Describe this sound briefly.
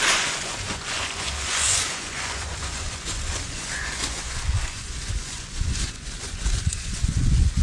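Rustling and crackling noises.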